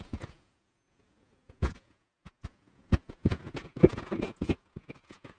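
Scattered light clicks and knocks, with a denser run of them about three to five seconds in.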